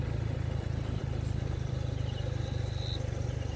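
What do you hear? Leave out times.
A vehicle's engine running as it drives along a road, heard from on board. Its low hum swells and eases a few times with the throttle.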